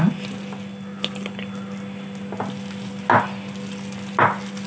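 A hand squeezing and mixing thick onion pakoda batter in a ceramic bowl: wet squelching with a few sharp slaps of hand and batter against the bowl, the loudest two about three and four seconds in. A steady low hum runs underneath.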